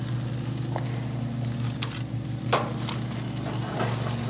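Chicken and ribs sizzling on the grates of a Monument Denali 605 Pro gas grill, over a steady low hum, with a few sharp clicks as the meat is moved between racks.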